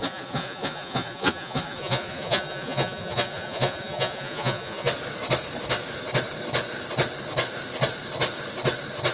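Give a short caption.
Scratch-built model beam engine running on compressed air.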